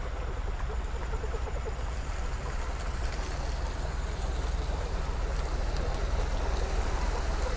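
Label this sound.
running water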